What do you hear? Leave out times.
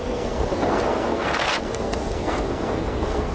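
Kawasaki ZXR250 inline-four engine running at high revs while riding at speed, with heavy wind roar on the microphone.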